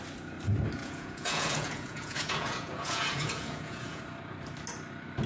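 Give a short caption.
A foil-lined metal baking tray clattering as it is lifted, set onto the oven rack and slid in, with several knocks.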